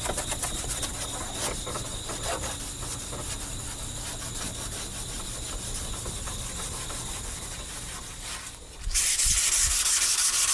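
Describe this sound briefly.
A maroon Scotch-Brite pad scrubbed by hand over painted sheet metal in quick strokes, scuffing it so the new paint will bite.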